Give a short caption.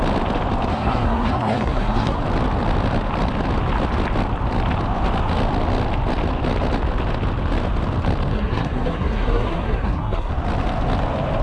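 Wind buffeting the microphone over the steady rolling noise of a bicycle being ridden along a trail path, with a heavy low rumble throughout.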